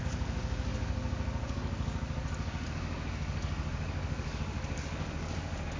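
A steady low drone with a fast flutter, like an idling engine, is the loudest thing. Above it come faint scattered pops and clicks from pomfret fish curry simmering in an aluminium wok over a wood-fired clay stove.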